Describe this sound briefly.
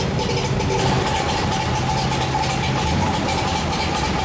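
Melkus RS 1000's 992 cc three-cylinder two-stroke engine, an uprated Wartburg unit, idling steadily with the typical two-stroke sound.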